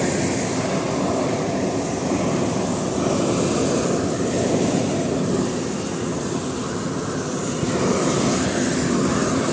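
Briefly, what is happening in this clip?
Continuous roar of hot air balloon equipment at launch: propane burners firing and inflation fans running, steady throughout with small shifts in level.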